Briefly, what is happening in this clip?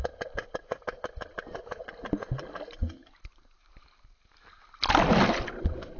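Muffled underwater sound of a swimming pool, picked up through an action camera's waterproof case: a steady hum with fast, even ticking.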